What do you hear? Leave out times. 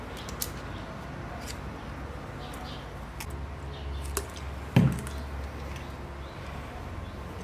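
Tools being handled on a workbench.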